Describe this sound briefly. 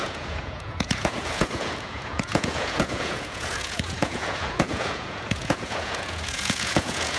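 Aerial fireworks display: many sharp bangs of bursting shells in quick, irregular succession.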